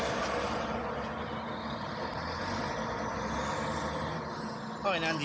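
Steady low rumble of road traffic, with a heavy truck's engine running in the background.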